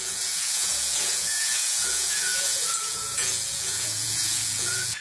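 Chopped tomatoes, garlic and greens sizzling as they sauté in a metal kadai, with a steel ladle stirring and scraping through them.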